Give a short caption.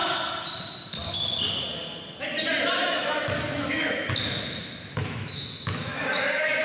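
Basketball game in a gymnasium: a basketball bouncing on the hardwood floor amid players' indistinct shouts and calls, all echoing in the large hall.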